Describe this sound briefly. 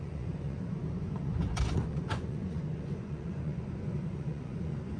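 A motorhome bathroom door's latch clicks and the door is pulled open.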